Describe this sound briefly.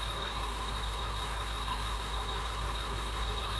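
Ingersoll Rand R185 portable air compressor's four-cylinder diesel engine starting.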